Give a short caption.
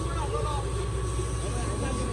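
A fire engine's pump running steadily, a loud low drone with a constant high whine, mixed with the hiss of a hose jet spraying water onto a burning car.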